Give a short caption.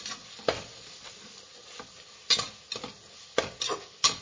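Slotted steel spatula scraping and clacking against an aluminium pressure cooker as onion, tomato and spice masala is stirred in hot oil, with a sizzle underneath.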